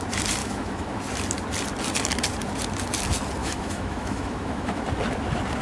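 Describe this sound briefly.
Plastic packaging bags and paper wrapping rustling and crinkling in handling, in irregular spells with a few sharper clicks.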